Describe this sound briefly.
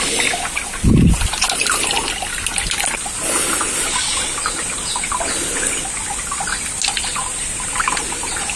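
Shallow stream water trickling, with splashes and small knocks as a hand gropes underwater among stones and leaves picking river snails. One louder splash comes late on.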